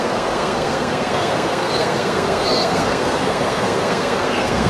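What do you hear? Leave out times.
Surf from Hurricane Beta's swell breaking on the beach, mixed with wind: a steady wash of noise.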